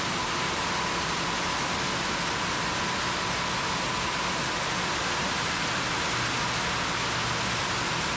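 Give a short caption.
Automatic rollover car wash gantry running over a car: a steady rushing noise with a faint, steady whine underneath.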